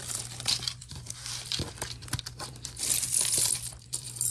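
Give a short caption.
Jewelry being handled: irregular rustling and crinkling with light clicks and clinks of metal and beads.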